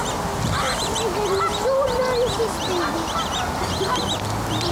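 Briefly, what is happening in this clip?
Canada geese calling: many short, overlapping honks and higher calls from a group gathered close by.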